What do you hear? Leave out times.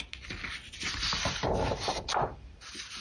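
Sheets of paper rustling and sliding over one another as they are handled.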